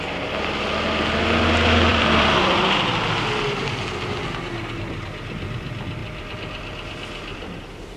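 Car driving up a gravel road and slowing to a stop: engine running with tyre noise on the gravel. It is loudest about two seconds in, then the engine note falls and fades as the car slows.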